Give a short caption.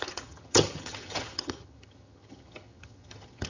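Fluffy slime studded with foam beads being pressed and poked by hands, its trapped air popping and crackling in quick clustered bursts, with a few short quiet pauses between them.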